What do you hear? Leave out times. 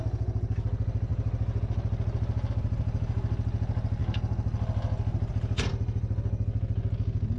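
Kawasaki Prairie 300 ATV's single-cylinder four-stroke engine idling steadily. Now and then there are sharp metallic clicks and knocks from the plow's frame and mount being handled.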